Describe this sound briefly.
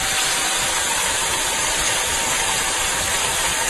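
Veal rolls sizzling in oil in a stainless steel pot, a steady even frying hiss over heat turned down low so they brown gently.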